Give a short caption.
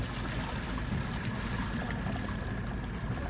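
Harbour ambience by calm sea water: a steady low rumble with a faint, thin, steady high whine over small water sounds.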